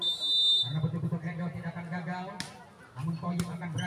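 Referee's whistle blown once in a short, shrill blast of about half a second, signalling the serve in a volleyball match. Later come two sharp smacks, the volleyball being struck.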